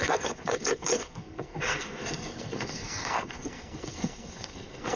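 Kitchen knife scraping the scales from a whole trout's skin: a quick run of short scrapes in the first second and a half, then fainter, sparser scraping.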